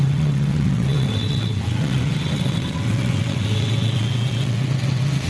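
Steady low engine and road rumble heard from inside a car driving through city traffic, with a few faint short high tones partway through.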